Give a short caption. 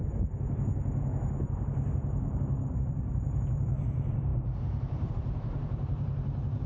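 Kawasaki Z650's parallel-twin engine running steadily while riding, with rushing wind noise on the microphone.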